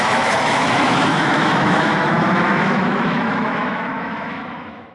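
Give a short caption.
Cirrus SF50 Vision Jet's single turbofan engine at power on its takeoff run: a loud, steady jet roar with faint shifting whine lines.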